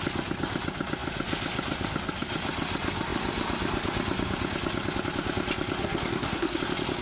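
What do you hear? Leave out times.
Walk-behind tractor's single-cylinder engine running steadily under way, towing a trailer, with an even rapid pulse.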